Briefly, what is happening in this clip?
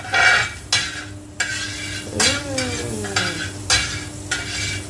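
Butter melting and sizzling in a hot flat frying pan.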